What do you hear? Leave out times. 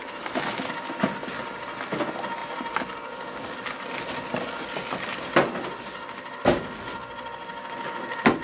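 Electric bucket-style ice cream maker's motor running with a steady whine while ice cubes are poured into the bucket around the canister, clattering.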